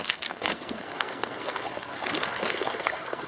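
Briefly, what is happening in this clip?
Footsteps crunching on river shingle.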